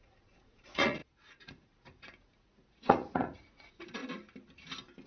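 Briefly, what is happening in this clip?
Light metallic clinks and taps from the rusty pressed-steel bed of a toy dump truck being handled and worked with a small screwdriver.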